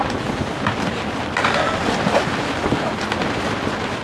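Rain falling on a sailboat's canvas enclosure and windows: a steady hiss with scattered sharp drop hits, heard from inside the enclosure.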